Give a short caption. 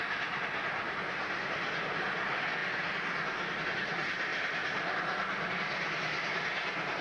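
Oil-fired SNCF 141R class 2-8-2 steam locomotive and its train of coaches passing.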